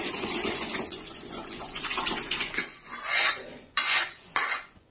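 Cooked dal poured from a pressure cooker into a pot of sambar, a steady wet pour for the first two or three seconds. Then a steel ladle scrapes and knocks against the cooker's metal in four or five short strokes to get the last of the dal out.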